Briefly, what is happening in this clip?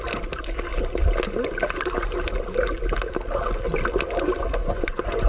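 Underwater water noise: continuous gurgling and rushing of water around a submerged camera, with small clicks and bubbling.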